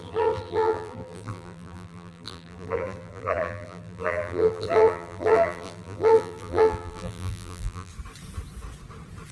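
Doberman crying out in short yelps, each dropping slightly in pitch, about two a second, while locked in a mating tie. There are a few yelps at the start and a longer run in the middle, and the cries stop about six and a half seconds in.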